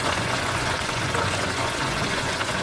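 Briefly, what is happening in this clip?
Tomato and onion masala cooking in oil in a pan: a faint, steady sizzle with a few small scattered pops.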